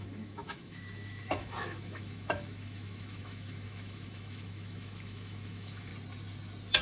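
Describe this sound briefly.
Lamb and spinach curry sizzling in a frying pan while a metal spoon stirs and scoops it, with a few sharp clinks of the spoon.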